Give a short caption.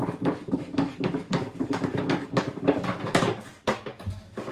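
Washing up at a kitchen sink.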